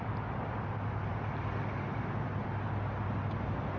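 Steady low rumble of road traffic.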